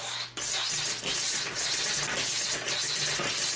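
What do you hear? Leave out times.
Homemade model piston engine running on pressurised air from a pump.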